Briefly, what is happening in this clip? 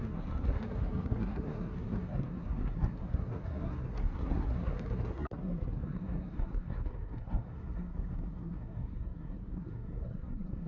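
Motor scooter engine running under way, with wind rushing over the onboard microphone.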